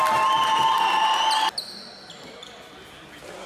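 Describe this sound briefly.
Ultimate frisbee players calling and shouting to each other on an indoor court, with running steps and shoe squeaks on the wooden floor, echoing in a large sports hall.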